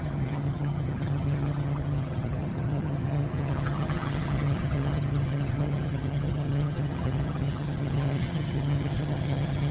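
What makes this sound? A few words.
motorboat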